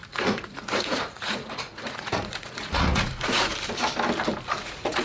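Plastic snack wrapper crinkling as a Rice Krispies Treat is unwrapped by hand, with a louder thump about two and a half seconds in.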